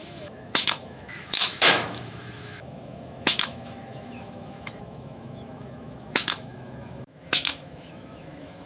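Air rifle firing 18-grain diabolo pellets at a paper target in an accuracy test. Five separate shots, unevenly spaced, each a sharp crack with a quick second click right behind it.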